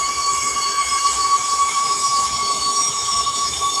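Vacuum emulsifying mixer running, its motor drive giving a steady whine over a mechanical hiss.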